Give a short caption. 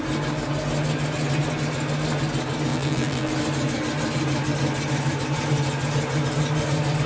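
The fuel-injected 396 big-block V8 of a 1970 Chevrolet Camaro idling steadily.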